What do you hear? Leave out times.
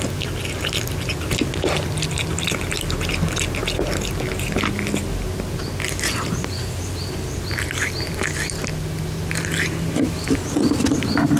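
A domestic cat chewing and crunching food from a ceramic bowl, with scattered sharp crunches and clicks.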